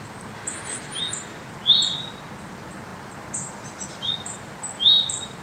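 Birds calling faintly: a short two-note call, the second note louder, heard twice, with thin high chirps scattered between.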